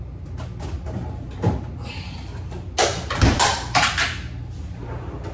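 Kitchen handling noise at a refrigerator: a few light knocks and clicks, then a cluster of sharp clatters with a dull thump about two and a half seconds in, as items are taken out and the fridge door is shut.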